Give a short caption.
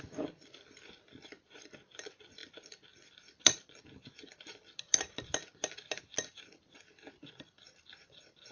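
A metal spoon stirs thick white glue with food colouring in a cut-glass bowl. The spoon clinks and taps irregularly against the glass, with several louder knocks, over the soft scraping of the stirring.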